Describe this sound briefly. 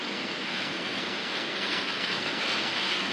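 Freight train of container and tank-container wagons rolling past at steady speed. A few short, high-pitched wheel squeals cut through.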